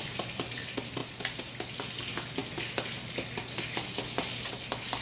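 Kitchen knife chopping quickly into a peeled green papaya held in the hand, about five sharp taps a second. This is the Thai hand method of hacking shreds from the fruit for papaya salad.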